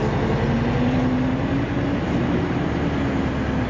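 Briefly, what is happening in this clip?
Engine of a moving tour vehicle running steadily, its hum rising and falling slowly in pitch over a constant rushing noise.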